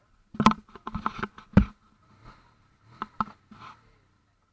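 Irregular close knocks and rubbing, handling noise on a body-worn camera as it is shifted round. There are loud sharp knocks about half a second in, two more near one second, a strong one near two seconds and a pair after three seconds, with a faint steady high hum behind them, all stopping about four seconds in.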